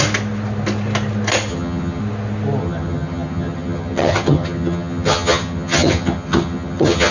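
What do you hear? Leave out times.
Nerf foam-dart blasters firing and darts hitting furniture and cardboard.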